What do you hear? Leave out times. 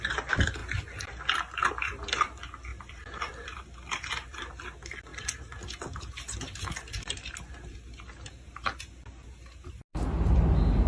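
Long-haired dachshund crunching and chewing a small hard bone-shaped biscuit: a quick run of crisp crunches and tooth clicks.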